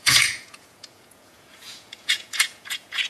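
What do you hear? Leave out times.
Small steel gun parts of a Remington .22 pump-action rifle clicking, scraping and rattling as the trigger group, with its coil spring, is handled and fitted to the receiver.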